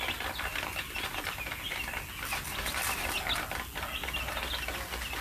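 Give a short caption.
A flock of two-week-old chicks pecking at grain in a plastic feed tray, many small clicks and taps.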